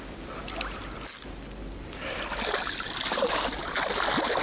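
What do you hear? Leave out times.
Hooked pike splashing and thrashing at the surface of a stream as it is played in on a spinning rod.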